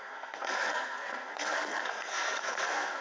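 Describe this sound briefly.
Many fireworks and firecrackers going off at once: a continuous dense crackle packed with sharp bangs.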